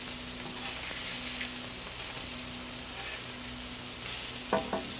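King salmon fillets sizzling on a very hot, dry flat-top griddle: a steady frying hiss as the glazed fish blackens.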